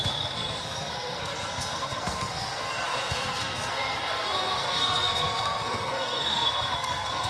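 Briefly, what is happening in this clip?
Volleyballs being hit and bouncing on a sport-court floor during a warm-up, a scatter of short thuds over a steady babble of voices in a large hall.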